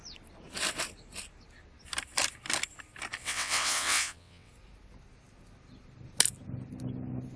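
Paper crinkling and rustling in quick handfuls as crumpled white paper and a brown paper bag are handled on the pavement. A single sharp click comes near the end, and a low hum starts just after it.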